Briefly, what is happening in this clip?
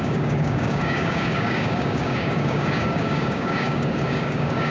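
Loud, steady cab noise of a VR Dr12 diesel-electric locomotive under way: a constant engine drone with a thin high whine held over it.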